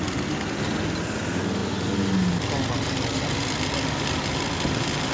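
Motorcycle engine running steadily while riding slowly in traffic, with road noise and the surrounding traffic mixed in.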